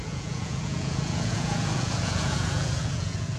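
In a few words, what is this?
background rumble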